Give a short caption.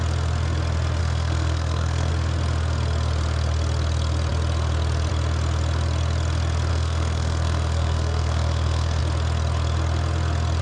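Farmall B tractor's four-cylinder engine running steadily while pulling a hay tedder, a loud, even drone with no change in speed.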